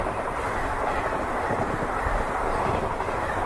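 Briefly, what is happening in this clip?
A train's passenger coaches rushing past close by on the adjacent track: a dense, loud rush of wheel and air noise with clattering wheels.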